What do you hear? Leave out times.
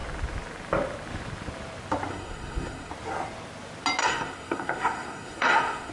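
A metal spoon clinks and scrapes against a metal kadhai while stirring and pressing a dry, crumbly flour-and-sesame mixture.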